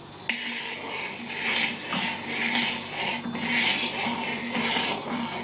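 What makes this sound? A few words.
sizzling oil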